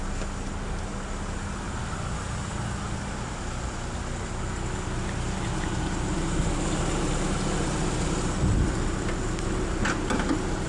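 Chevrolet S10's four-cylinder eight-valve flex engine idling steadily, with a few clicks and a knock about nine and a half seconds in.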